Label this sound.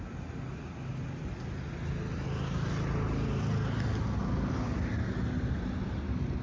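vehicle engine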